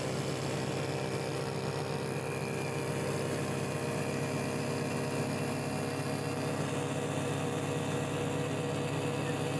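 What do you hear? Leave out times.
Single-cylinder four-stroke engine of a CD 70-type motorcycle running steadily under load, belt-driving a thresher from its rear wheel, with the thresher running along with it.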